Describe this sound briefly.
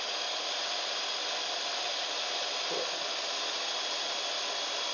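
Roomba 500-series main brush motor and gearbox running at speed with the brushes turning.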